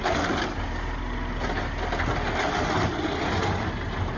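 Automated side-loader garbage truck running, with the steady hum of its engine under the clatter of its lifting arm handling a wheelie bin; several sharp clunks and a crunching rattle.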